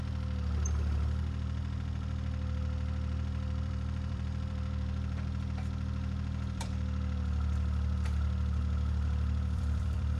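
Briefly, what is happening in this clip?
CAT 303C CR mini excavator's diesel engine running steadily, its pitch dipping slightly a few times.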